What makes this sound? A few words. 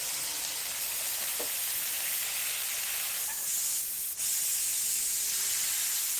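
cooking pot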